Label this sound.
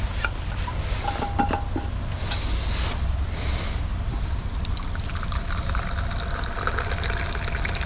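pouring liquid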